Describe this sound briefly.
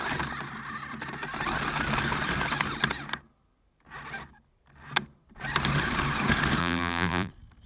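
Brushed electric motor and geared drivetrain of a radio-controlled rock crawler running, heard close up from a camera on board the truck.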